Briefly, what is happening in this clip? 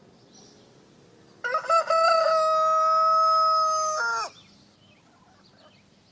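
Rhode Island Red rooster crowing.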